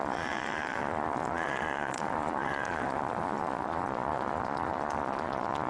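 Crows cawing: three short, harsh caws within the first three seconds, over steady background noise.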